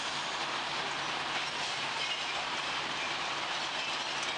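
Mack LE garbage truck with a Labrie split body tipped up, dumping its load: a steady, even noise with a low engine hum beneath.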